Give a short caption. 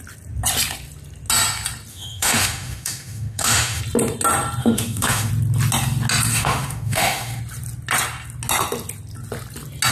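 A metal spoon clinking and scraping against a stainless steel bowl while stirring chunks of raw chicken in a marinade.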